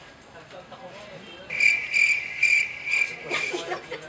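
A high, shrill insect trill that pulses about five times, starting a little under two seconds in and stopping just before the end. Faint voices murmur before it.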